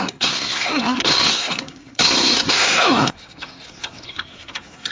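Pneumatic impact wrench undoing wheel bolts: three bursts of rapid hammering, each with a whine that falls in pitch as the tool spins down, followed by lighter clicks and clatter.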